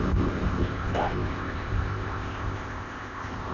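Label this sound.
footsteps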